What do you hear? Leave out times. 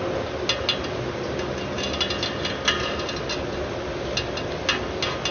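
A thin metal rod tapping on a galvanized steel weld.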